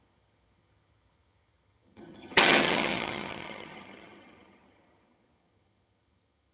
TFR, Rijeka, big-crane
Big crane (5000Kp, 20m of height)in operation.Natural reverb of big space width: 20m; Height:15m; Long: 150m;
recording setup: M/S, (Sony stereo condenser via Sony MD @ 44100KHz 16Bit